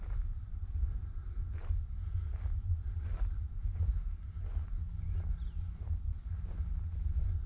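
Wind buffeting the microphone, a low uneven rumble, under a steady high-pitched drone of insects in the summer grass. Faint footsteps tap about once every three quarters of a second.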